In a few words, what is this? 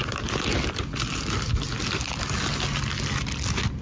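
plastic bag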